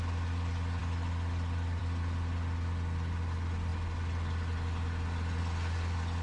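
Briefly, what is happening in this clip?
1967 Datsun 520 pickup's four-cylinder engine running open straight out of the headers while the truck is driven.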